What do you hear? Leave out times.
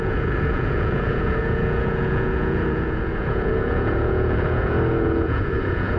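BMW GS adventure motorcycle's boxer-twin engine running at steady road speed, its note rising and falling slightly through the bends. Heavy wind rush on the helmet-mounted microphone runs under it.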